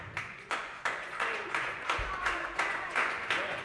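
Hands clapping in a steady rhythm, about three claps a second, with a faint voice underneath.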